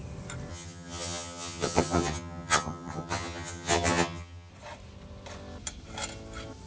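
Metal conduit and fittings being handled and fitted by hand: irregular light clicks and metallic clinks, the sharpest about two seconds in.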